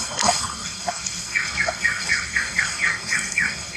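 A rapid, evenly spaced series of about ten short falling calls, roughly four a second, begins about one and a half seconds in. Two sharp squeak-like sounds come just before, near the start.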